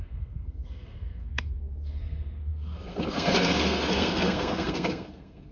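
Brushless electric drive motors of a tracked remote-control lawn mower whirring as it drives on battery power with the gasoline engine off. A sharp click comes about one and a half seconds in, and the sound is louder and noisier from about two and a half to four and a half seconds in.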